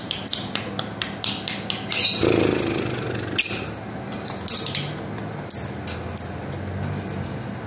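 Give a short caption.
Young lovebird chirping in shrill, high-pitched bursts.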